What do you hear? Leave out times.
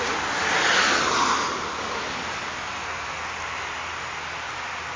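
Road traffic: cars passing on the road, a wide rush of tyre and engine noise that swells and fades several times.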